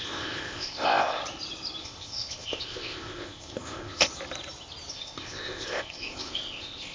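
Knife and fork scraping and clicking on a wooden board as a grilled steak is cut, with a louder scrape about a second in and a sharp click about halfway through. Birds sing steadily in the background.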